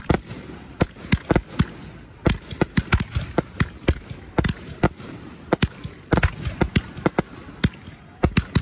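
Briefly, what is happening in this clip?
Aerial fireworks firing in rapid succession.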